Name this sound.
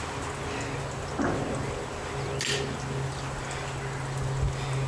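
barbell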